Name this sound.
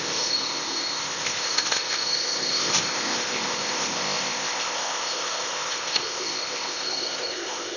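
vacuum cleaner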